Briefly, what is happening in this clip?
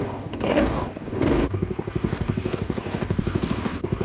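A minibike's small engine, revving up and falling back over and over as the rider works the throttle while riding through snow.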